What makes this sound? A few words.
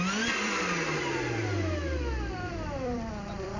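car engine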